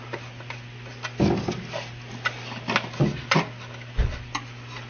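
Scattered small clicks, taps and knocks as wires are worked under the screw terminals of a mercury thermostat's base, with a louder low knock about four seconds in, over a steady low hum.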